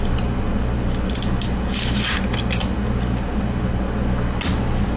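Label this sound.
card handling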